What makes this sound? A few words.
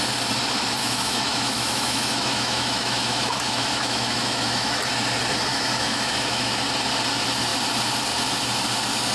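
extractor fan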